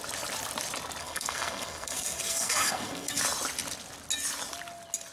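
Long metal spatula stirring and scraping through a pot of sizzling duck and potato curry, with irregular scrapes and clinks of metal against the pot, the loudest a little past halfway, fading toward the end.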